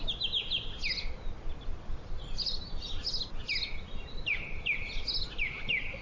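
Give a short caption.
Small songbirds chirping and singing continuously: quick runs of short, high, downward-sliding notes, often three or four in a row, over a faint steady hum.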